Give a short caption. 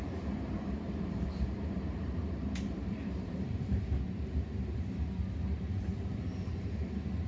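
Interior of an O-Train Confederation Line light rail car (Alstom Citadis Spirit) in motion.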